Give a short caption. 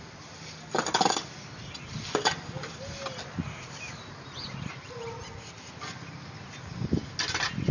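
Irregular scraping and sweeping on a dusty concrete floor: a broom brushing, a hoe scraping up dirt, and dirt being scooped up with clattering strokes, loudest a few times in bursts.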